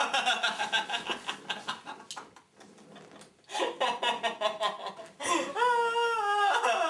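A teenage boy laughing hard and uncontrollably in rapid fits, breaking off for a moment, then starting again and ending in one long, high-pitched drawn-out cry of laughter near the end.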